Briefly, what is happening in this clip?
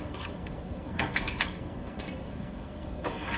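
Metal cookie scoop clinking and scraping as cookie dough is scooped out and dropped, in irregular short strokes, some ringing briefly.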